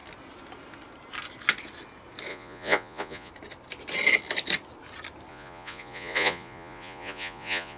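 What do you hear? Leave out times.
Stanley knife blade scraping tough, sticky mastic off the edge of a polished granite sink: irregular short scrapes and clicks of metal on stone.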